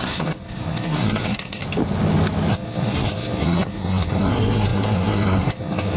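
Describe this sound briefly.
Charter fishing boat's engine running with a steady low hum, heard from the deck as the boat motors slowly out of the marina.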